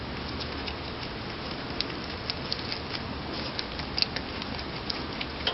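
Holland lop rabbit chewing a fresh shiso (perilla) leaf: faint, irregular crisp clicks of its teeth from about two seconds in to near the end.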